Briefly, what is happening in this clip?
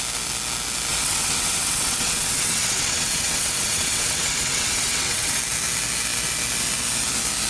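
High-voltage spark gaps of a roughly 50 kV pulse supply firing continuously: a steady, dense hiss of rapid sparking with a faint low hum beneath.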